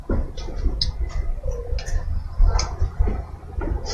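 Scattered light clicks and ticks of plastic bottles being handled and squeezed as flavor concentrate is dripped into a plastic bottle on a scale, over a low steady hum.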